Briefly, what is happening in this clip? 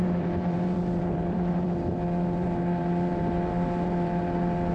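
Boat's outboard motor running at a steady cruising speed, its pitch holding constant throughout.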